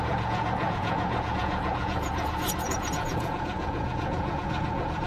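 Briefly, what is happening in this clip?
Starter motor steadily cranking a fuel-injected Cadillac V8 that does not fire.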